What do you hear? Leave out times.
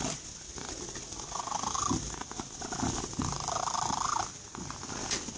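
A cat purring faintly while being brushed.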